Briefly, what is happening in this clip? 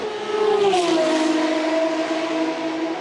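Ferrari XX-programme V12 race car passing at speed on a wet track.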